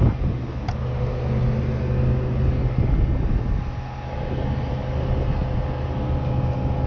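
A distant engine or motor running steadily, heard as an even low rumble with a faint hum that sets in about one and a half seconds in.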